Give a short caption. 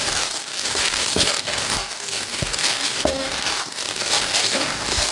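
Plastic food-prep gloves crinkling as they knead floured chicken drumsticks with egg in a metal bowl. Scattered sharp clicks and knocks run through it.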